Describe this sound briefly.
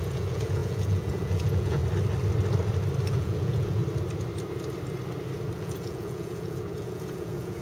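Car driving, heard from inside the cabin as it turns around.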